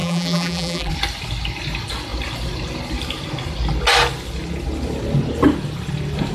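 Sliced onions sizzling in hot oil in a large aluminium pot while a metal spoon stirs them, with one sharp clink of the spoon against the pot about halfway through and a lighter one about a second later.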